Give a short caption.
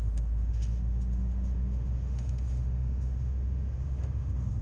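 A route minibus heard from inside the cabin.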